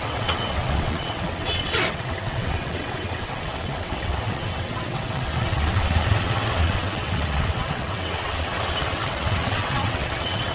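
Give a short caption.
Motorbike and car engines idling and creeping in slow, jammed traffic: a steady low rumble, with a few short high-pitched beeps.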